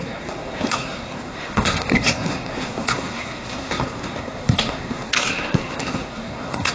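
A badminton rally: sharp racket-on-shuttlecock hits about once a second, with players' shoes squeaking and stepping on the court floor between shots.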